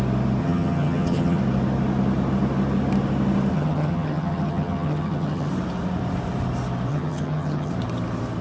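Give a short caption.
Car driving, heard from inside the cabin: a steady low engine hum over road noise.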